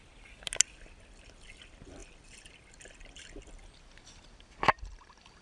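Pool water lapping and splashing around a waterproof action camera held at the surface, the sound muffled as the camera dips underwater, while a swimming Australian Shepherd paddles close by. Two brief sharp sounds stand out, about half a second in and near the end.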